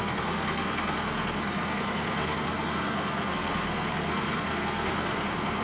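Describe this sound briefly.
Compact tractor's 50 horsepower Perkins diesel engine idling steadily.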